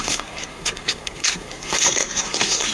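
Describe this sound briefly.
Small paper instruction leaflet being handled and unfolded.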